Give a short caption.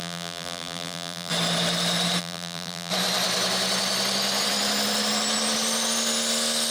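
Turbocharged diesel engine of an International super stock pulling tractor running at full throttle under load as it drags the sled.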